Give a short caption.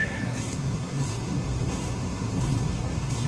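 Three sharp metal clinks with a brief ring, a steel wrench knocking against the flange bolts and nuts as they are tightened, over a steady low hum.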